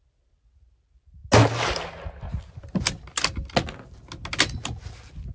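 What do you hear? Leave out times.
One shot from a Sako TRG 22 bolt-action rifle firing .308 ammunition.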